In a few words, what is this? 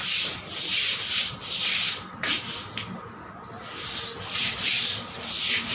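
floor brush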